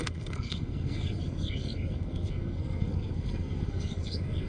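A steady low rumble with small birds chirping faintly now and then, and a quick run of clicks right at the start.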